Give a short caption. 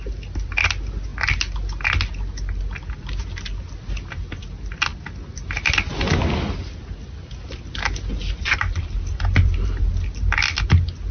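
Pomeranian puppy chewing and gnawing a raw pork backbone.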